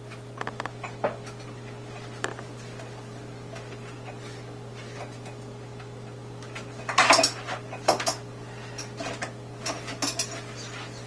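Cutting boards and kitchenware knocking and clicking as they are moved about, with a louder clatter about seven seconds in. A steady low hum runs underneath.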